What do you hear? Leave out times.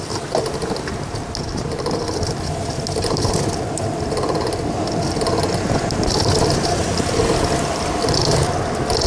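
Riding a bicycle along a city street, heard from a camera mounted on the bike: a steady rumble of wind and tyre noise, with light rattles and clicks over the road surface and traffic alongside.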